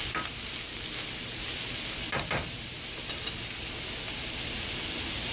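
Ground beef, Italian sausage and chopped onion sizzling steadily as they fry in a skillet, stirred with a metal spoon that gives a few sharp clinks.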